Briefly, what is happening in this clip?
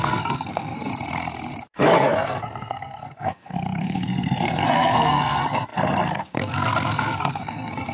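A tiger roaring.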